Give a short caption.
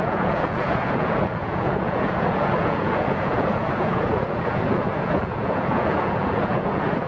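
Steady rush of wind buffeting the microphone, mixed with road and tyre noise from riding a small open vehicle at speed.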